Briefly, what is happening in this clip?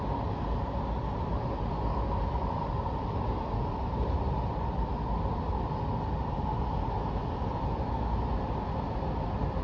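Washington Metro 6000-series railcar running along the track, heard from inside the car.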